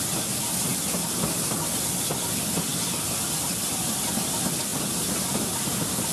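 Steam-hauled train behind LNER A4 Pacific 4464 Bittern running at speed, heard from just behind the locomotive: a steady rushing noise of wheels on rail and steam hiss, with faint scattered clicks.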